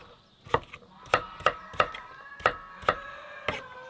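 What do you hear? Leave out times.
A kitchen knife chops pumpkin into cubes on a thick wooden board.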